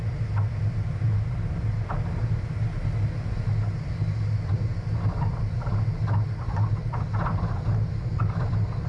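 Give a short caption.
Vehicle driving along a gravel dirt road: a steady low rumble of engine and tyres, with scattered small clicks and rattles throughout.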